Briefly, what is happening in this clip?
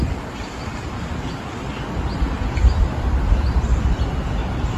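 Outdoor ambience.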